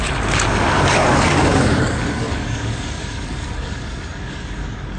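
A car passing by close, its road noise swelling to a peak about one and a half seconds in and then fading, over a steady low rumble.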